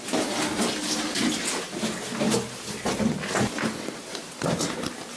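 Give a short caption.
Irregular scuffs, scrapes and sharp knocks of people moving crouched through a narrow cave passage, with clothing and boots rubbing and knocking on rock.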